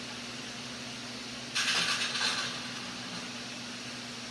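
Felt-tip marker drawing a stroke across sketchbook paper: one short scratchy rub, under a second long, about two seconds in. A steady low hum runs underneath.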